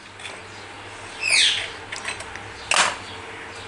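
A bird gives a falling chirp about one and a half seconds in. Near three seconds a single sharp tap, the loudest sound, cuts across it.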